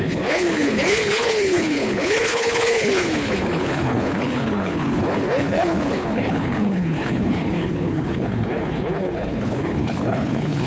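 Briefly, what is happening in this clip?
A crowd of sport motorcycle engines revving over and over, many at once, their pitch rising and falling and overlapping.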